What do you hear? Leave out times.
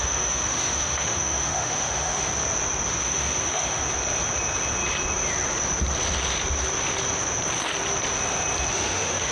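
Insects droning steadily at one high pitch, with a few short sharp clicks and faint brief chirps over it.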